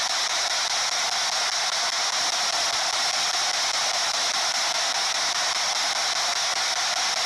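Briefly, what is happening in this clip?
P-SB7 spirit box sweeping the radio band, giving a loud, steady hiss of radio static.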